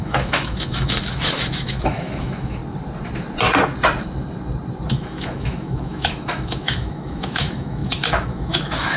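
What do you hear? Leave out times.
Fillet knife cutting and scraping through a catfish on a wooden cutting board, with scattered short scrapes and clicks.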